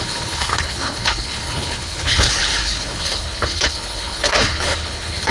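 Metal car-audio amplifier cases knocking and clunking as they are set down and shifted into place on a multi-layer acrylic amp rack: several separate knocks, the loudest about four seconds in, over a low steady hum.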